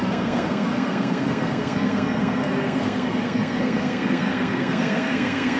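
Passenger coaches of a Czech Railways (ČD) EuroCity/EuroNight train rolling slowly in along the platform, a steady rumble of wheels on the rails.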